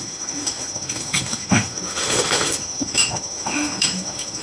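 Spoons clinking against bowls and plates while eating, with three sharp clinks in the second half. A steady, high-pitched pulsing trill carries on underneath.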